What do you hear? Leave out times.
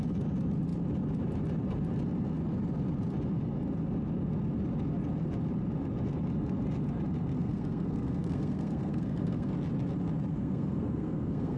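Airliner jet engines heard from inside the cabin.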